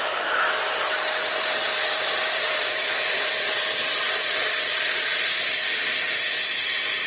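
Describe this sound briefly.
Gpower drum vacuum cleaner switched on and running with its small brush fitted.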